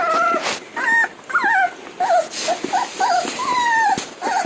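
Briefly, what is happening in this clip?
Greater Swiss Mountain Dog puppies whining and yipping in play.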